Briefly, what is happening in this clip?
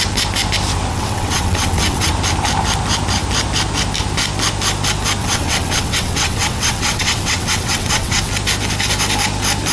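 Pastel pencil stroking lightly over Pastelmat paper in quick, evenly repeated short strokes, with a couple of brief pauses.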